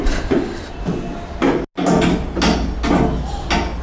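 Metal clinks and knocks as the steel arms of an Ebco hydraulic bed lift-up fitting are handled against the wooden box bed while its gas spring is fitted in; a run of short, irregular knocks.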